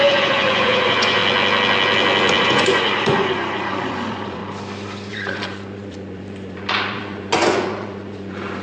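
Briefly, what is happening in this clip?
Machine-shop sounds over a steady hum.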